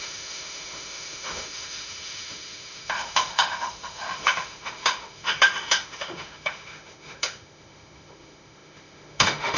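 A metal utensil clinking and scraping against a frying pan in quick, irregular strokes, starting about three seconds in and again near the end, after a faint steady hiss at the start.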